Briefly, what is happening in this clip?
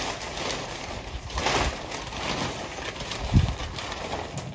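Nylon tent fabric rustling and crinkling in uneven swells as a dome tent is spread out flat on concrete.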